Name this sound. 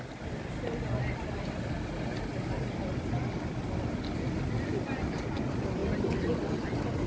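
pickup truck engine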